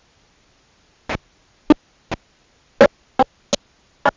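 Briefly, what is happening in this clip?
About ten brief, sharp pops at irregular intervals over a faint steady hiss.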